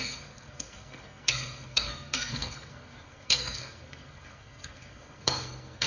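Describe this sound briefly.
A spatula scraping and knocking against a stainless-steel wok while stirring pork in a thickening soy-sauce braise: about ten sharp strokes at uneven intervals.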